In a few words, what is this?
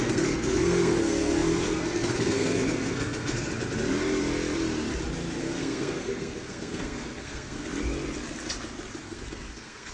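dirt bike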